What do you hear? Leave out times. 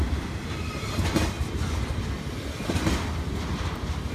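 BNSF intermodal freight cars rolling past close by.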